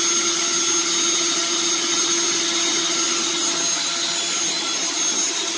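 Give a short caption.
Cordless drill running steadily with a high whine as it cuts a hole through the underside of a car's sheet-metal hood.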